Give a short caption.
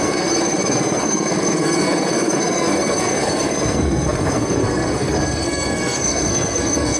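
Alouette III helicopter flying low and close, its Turbomeca Artouste turboshaft whining steadily over the rotor's chop.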